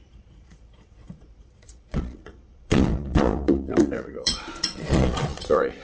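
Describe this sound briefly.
Wrench clinking and knocking against a steel brake caliper as its tight 11 mm bleeder screw is worked.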